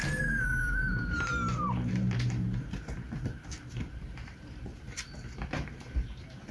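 A kitten gives one long meow of about two seconds that sags in pitch toward its end, followed by light scattered taps and scrapes of kittens' paws on a wooden floor.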